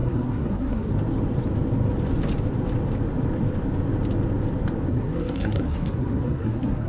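Steady road and engine rumble of a moving car heard from inside the cabin, with a few faint ticks.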